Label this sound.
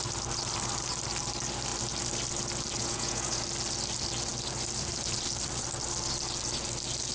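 ambience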